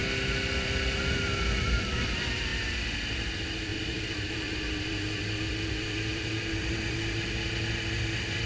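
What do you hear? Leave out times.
Suzuki GSX-R750 inline-four engine running under way, heard from the rider's helmet camera over wind and road rumble.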